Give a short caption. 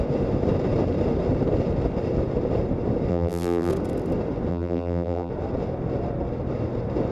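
Honda Tiger single-cylinder motorcycle on the move: steady engine hum under wind and road rumble at cruising speed.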